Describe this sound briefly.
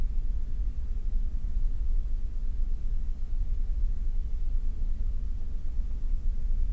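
Steady low rumble with no changes, strongest in the deep bass.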